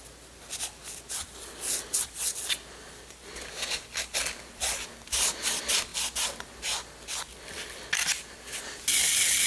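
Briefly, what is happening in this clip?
A rag rubbing over a copper sledge hammer head in short, quiet strokes.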